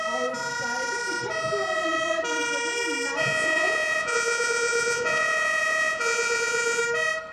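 Fire engine's German two-tone siren (Martinshorn) sounding as the truck drives up, its high and low notes alternating a little faster than once a second. It is switched off suddenly near the end.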